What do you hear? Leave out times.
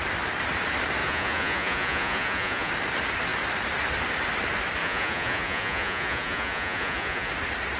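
Steady rain falling on wet pavement and puddles, an even hiss of many drops with no single louder event.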